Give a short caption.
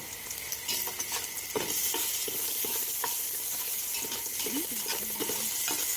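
Sliced dried shiitake mushrooms sizzling in the bottom of an aluminium pot.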